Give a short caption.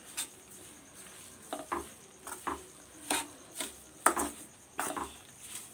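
A metal slotted ladle stirring sugar into thick grated-carrot halwa in a stainless steel pan, scraping and knocking against the pan.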